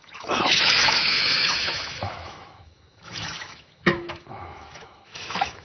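Water splashing in a basin as feet are washed: a longer rush of water about half a second in, then scattered small splashes and drips.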